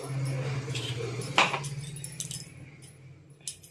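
Steel utensils clinking and rattling as spice powder is tipped from a steel cup into a steel pot, with one sharp metal clink about one and a half seconds in, over a steady low hum.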